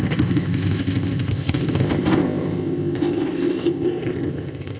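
Large motorcycle engines running at idle with a rapid pulsing beat. One is revved about two seconds in, its pitch rising and holding, then dropping back near four seconds.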